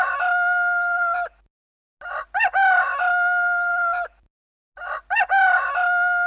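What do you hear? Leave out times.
Brief rapid chattering of teeth.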